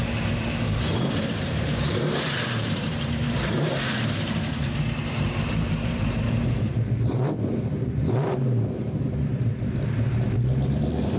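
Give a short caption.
Hot-rodded Ford 390 V8 with headers and glasspack mufflers revving several times, its pitch climbing and falling.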